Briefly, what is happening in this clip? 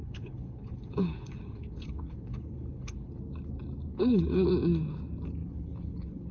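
Close-up chewing of a mouthful of fried chicken tender, with many small wet mouth clicks.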